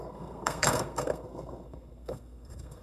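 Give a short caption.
Light knocks and clinks of hands handling cup and metal parts at an espresso machine's group head.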